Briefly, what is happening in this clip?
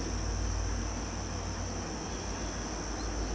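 Low rumble of an approaching VIA Rail passenger train, still far off, slowly growing louder.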